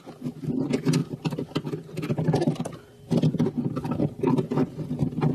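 Screwdriver prying and working back and forth against the metal retaining clip of a door lock cylinder inside a truck door: irregular scraping and light metal clicks and rattles, with a short pause about halfway through.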